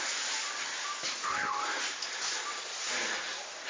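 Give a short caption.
Footsteps climbing steep stone steps.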